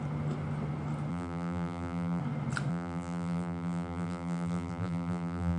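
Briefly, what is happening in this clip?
A person eating with their hands: chewing.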